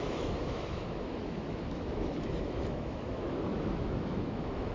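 Ocean surf breaking and washing against the rocks below, a steady rush, with wind buffeting the microphone.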